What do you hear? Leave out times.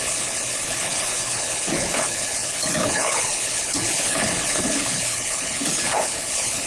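Diced smoked calabresa sausage frying in a saucepan with softened onion, a steady sizzle, while a metal spoon stirs it and clicks and scrapes against the pan.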